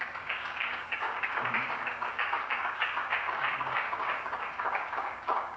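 Audience applauding: a dense, steady patter of many hands clapping that dies away near the end.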